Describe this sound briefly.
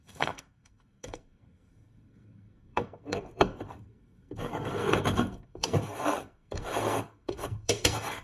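An aluminium Bialetti moka pot being handled: ground coffee scraped and packed in the metal filter basket and the pot's halves screwed together, a run of scrapes and knocks.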